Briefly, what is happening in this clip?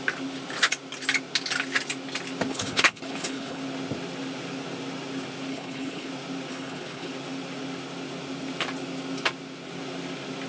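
New motorcycle tire being unwrapped and handled.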